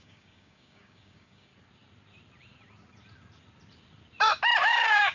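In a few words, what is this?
rooster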